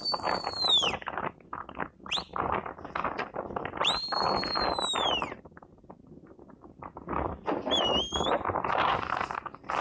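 Sheepdog handler's whistle commands to a collie working sheep. The first whistle is long and steady, about a second and a half, and drops at the end. A second one about four seconds in rises, holds and falls. A short warbling whistle, lower in pitch, comes near the end. Bursts of rushing noise fall between the whistles.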